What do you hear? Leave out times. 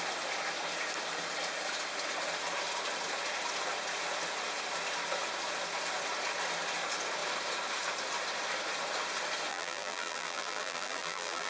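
Aquarium filter running: a steady rush of moving water that stays even throughout.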